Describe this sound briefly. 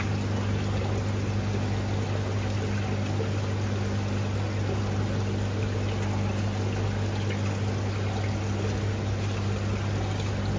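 Aquarium water pouring and trickling steadily, over a constant low hum.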